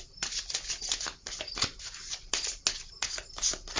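Deck of oracle cards being shuffled by hand: an irregular run of quick, crisp card flicks and slaps.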